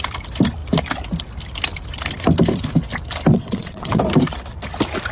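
Catch being tipped out of a trap net into a boat: wet slaps and knocks of fish and water landing on the hull, a few heavier thumps among a scatter of small clicks.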